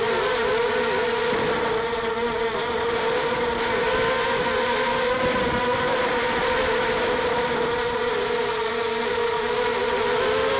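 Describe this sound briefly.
FPV racing quadcopter's electric motors and propellers whining steadily, heard up close from the craft's onboard camera.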